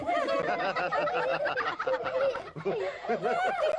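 Several children chattering and giggling at once, their excited voices overlapping without a break.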